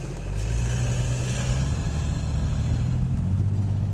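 Engine running, heard from inside a vehicle's cab. It swells and its pitch shifts about half a second in, then drones on steadily.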